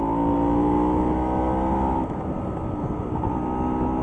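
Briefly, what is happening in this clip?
Scooter engine heard from the rider's seat, its pitch rising and falling again and again as the throttle is opened and eased off through the bends, over a low rumble of wind and road.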